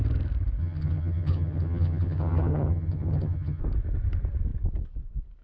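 Honda Transalp V-twin motorcycle riding slowly over a gravel track, with heavy wind rumble on the microphone and small clicks and rattles. The noise drops away briefly near the end as the bike slows.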